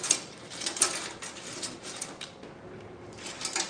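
Pip berry garland being fluffed by hand: its stiff stems and little berries rustle and crackle in a run of small clicks that thins out after about two seconds, with a few more near the end.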